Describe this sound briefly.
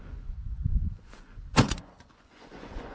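Three shotgun shots.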